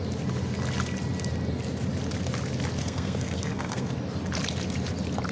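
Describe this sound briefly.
Hands squishing and crumbling wet sand-cement chunks in water in a plastic tub: sloshing with scattered gritty clicks and crackles, over a steady low rumble.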